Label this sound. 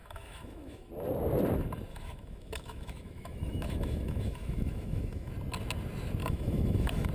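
wind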